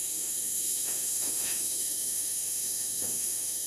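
Steady hiss of a fluid extractor's suction drawing power steering fluid out of the reservoir through a thin tube, with a few faint light ticks.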